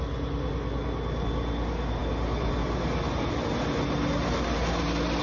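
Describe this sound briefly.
A JR Kyushu KiHa 40-series diesel railcar idling at the platform with a steady low engine hum.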